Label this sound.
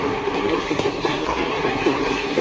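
train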